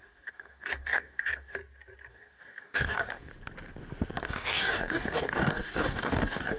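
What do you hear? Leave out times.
Harley-Davidson V-twin motorcycle engine idling steadily.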